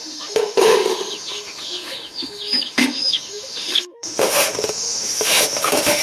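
Chicks peeping in a rapid stream of short falling chirps, with low clucks from a hen and a few knocks. After a sudden break about three and a half seconds in, a steady high insect trill takes over, with a few rustling noises.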